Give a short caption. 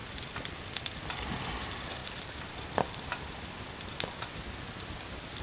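Nori-topped karaage patties sizzling faintly on an electric hot plate, with scattered small pops and ticks throughout.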